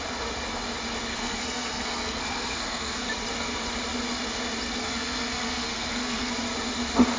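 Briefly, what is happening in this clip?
Steam tank locomotive hauling a train of coaches, with a steady hiss of steam.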